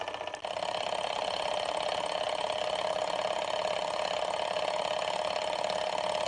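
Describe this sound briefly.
Small kit-built hot-air Stirling engine, fired by a spirit burner and lubricated with graphite powder, running.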